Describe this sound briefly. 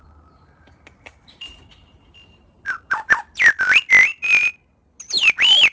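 Grey shrike-thrush singing at close range.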